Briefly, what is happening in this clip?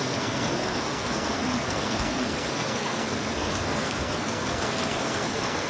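Heavy rain falling on forest trees and leaves, a dense steady hiss.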